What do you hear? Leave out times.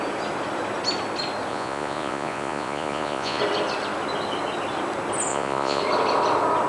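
Woodland ambience: scattered short bird chirps over a steady background rush.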